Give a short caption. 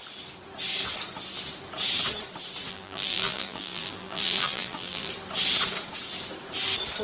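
Paper bowl forming machine running in production.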